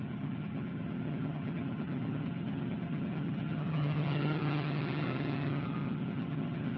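Aircraft engine droning steadily, heard from inside the cabin: a low, even hum with a noisy rush over it. About halfway through, faint higher whines slide downward.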